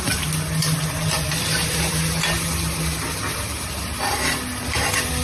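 A slotted metal spoon clicks against an aluminium frying pan a few times, loudest about two seconds in, as fried battered brinjal slices are scooped out of the hot mustard oil. Underneath, the oil sizzles quietly, with a faint steady hum.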